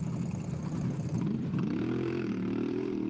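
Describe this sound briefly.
Supercharged big-block Chevy V8 of a mega mud truck revving as it churns through deep mud.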